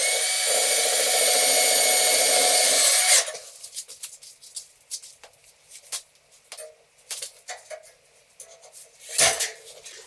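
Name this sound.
drill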